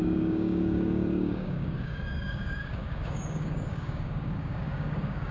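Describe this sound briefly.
Italika DT 125 motorcycle's single-cylinder engine running while riding in traffic.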